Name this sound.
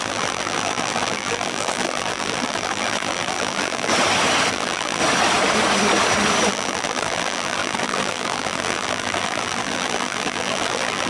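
stream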